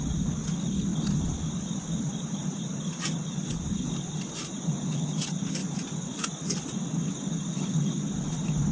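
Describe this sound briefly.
Scattered light metallic clicks and taps of screws and a small wrench against a stainless-steel heater reflector as it is being assembled. Behind them run a steady high chirring of crickets and a low rumble.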